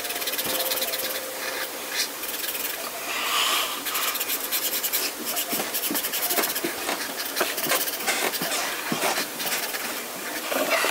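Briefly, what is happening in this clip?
Felt-tip marker rubbing faintly on sketchbook paper in many short back-and-forth strokes as a large dark area is filled in, with brief squeaks of the nib now and then.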